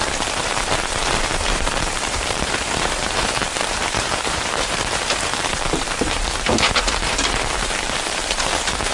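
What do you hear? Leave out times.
Steady rain falling, with many separate drop hits ticking through the hiss.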